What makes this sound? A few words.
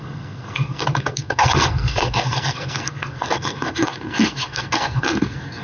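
paper packaging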